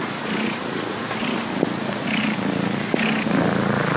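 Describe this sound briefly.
A young kitten purring faintly and steadily while chewing on a fleece dressing gown, with short soft rasps of teeth and mouth on the fabric.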